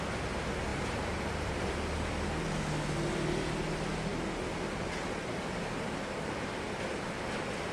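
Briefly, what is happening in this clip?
Heavy rain pouring down in a steady, continuous hiss.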